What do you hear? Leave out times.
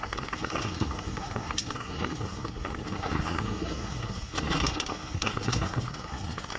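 Mountain bike riding fast down a dry dirt trail: steady tyre and air noise, with frequent rattles and clicks from the bike going over bumps and roots, picked up by a handlebar-mounted camera.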